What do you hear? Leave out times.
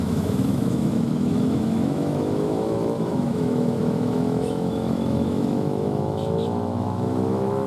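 Road traffic at a railway level crossing.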